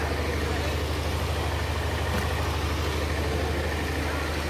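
An engine running steadily, a low, even drone with a fast regular throb.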